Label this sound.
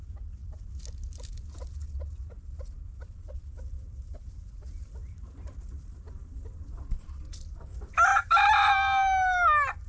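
rooster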